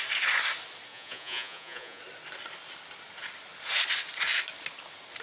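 Pliers gripping and working a spring band clamp on a rubber coolant hose, loosening it so the hose can come off the idle air control valve. Small metal clicks and scrapes, with a longer scraping burst a little past the middle and a sharp click near the end.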